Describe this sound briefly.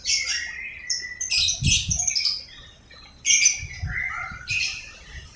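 Small birds chirping and twittering.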